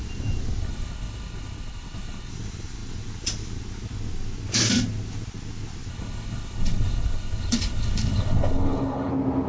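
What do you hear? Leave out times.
Electric rack railcar Beh 2/4 no. 72 running uphill on the rack.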